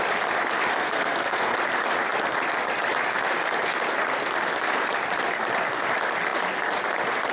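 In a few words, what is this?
applause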